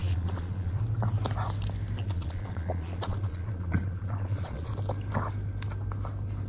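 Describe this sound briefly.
Shih Tzu biting and chewing a piece of crispy fried chicken: irregular crisp crunches and bites, over a steady low hum.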